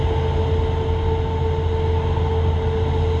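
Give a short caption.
Jet engines running at taxi idle: a steady, unchanging whine over a low rumble.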